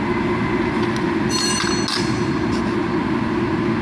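A steel vernier caliper clinks against metal a few times around the middle, each strike with a brief metallic ring, over a steady low machine hum.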